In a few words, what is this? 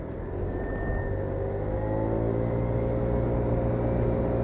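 scooter engine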